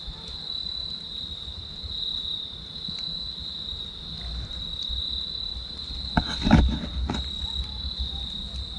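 Crickets trilling steadily at one high pitch. About two-thirds of the way through, a brief rustle with a few sharp clicks is the loudest sound.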